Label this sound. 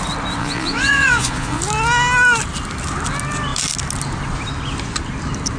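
cat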